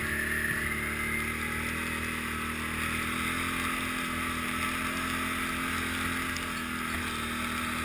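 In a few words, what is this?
ATV engine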